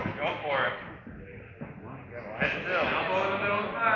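Speech only: a man calls out "Let's go" at the start, then shouts again from about two and a half seconds in.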